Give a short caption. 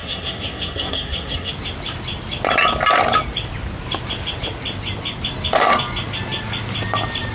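Handfuls of cut taro stolons dropped into a stainless steel bowl.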